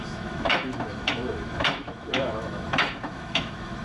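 Hand-operated fly press working a red-hot piece of steel held in tongs: sharp metallic clanks about twice a second, every other one louder.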